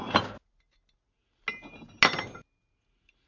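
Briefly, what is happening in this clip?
Rusty steel scrap offcuts clinking and clanking against each other as pieces in a pile are shifted and lifted out by hand, with short ringing metal tones.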